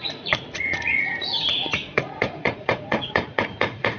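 Quick, light metal taps, about four a second from about halfway in, as a new rear-axle oil seal is driven into the aluminium final-drive case of a Honda Beat with a steel drift. A few bird chirps come earlier.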